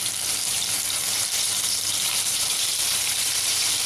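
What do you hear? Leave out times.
Breaded shrimp deep-frying in hot oil in a stainless steel pan.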